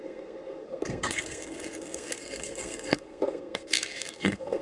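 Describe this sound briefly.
Stick (MMA) welding arc on sheet steel.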